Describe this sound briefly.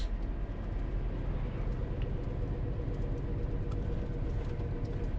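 Scania R450 articulated lorry's diesel engine running on the road with a steady low rumble.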